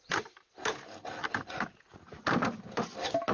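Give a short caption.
Wood being worked by hand: a string of sharp knocks and chops, broken by several longer stretches of quick rasping strokes like sawing or scraping.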